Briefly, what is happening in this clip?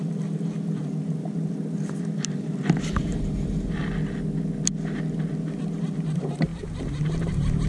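Bow-mounted electric trolling motor running with a steady hum.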